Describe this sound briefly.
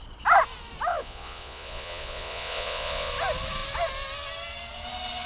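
Micro quadcopter's small brushless motors (1306 3100kv with cut-down Gemfan triblade props) whining in flight.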